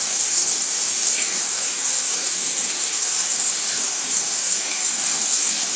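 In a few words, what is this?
shower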